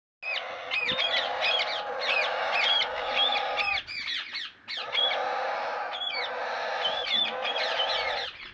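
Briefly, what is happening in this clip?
A clutch of white Indian ringneck parrot chicks calling together: a harsh, hissing chorus in long stretches with brief breaks.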